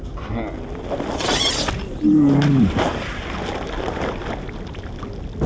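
A man's loud, drawn-out yell, falling slightly in pitch, about two seconds in, as a fishing reel is thrown into the pond. A brief rush of noise comes just before it.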